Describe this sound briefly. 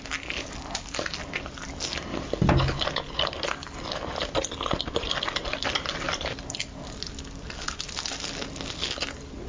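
Close-miked sounds of people biting into and chewing pizza.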